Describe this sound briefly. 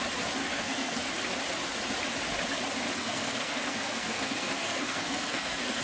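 A small waterfall cascading over rock into a pool: a steady rush of falling water.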